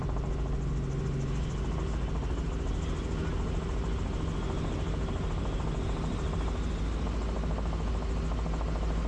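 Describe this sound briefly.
Helicopter's engine and rotor running with a loud, steady drone.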